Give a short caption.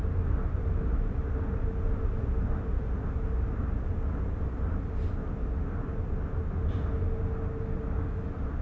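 Tokyo Monorail straddle-beam train running at speed, heard from inside the car: a steady low rumble with a steady whine held at one pitch over it.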